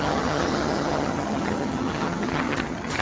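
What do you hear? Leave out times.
Steady street traffic noise.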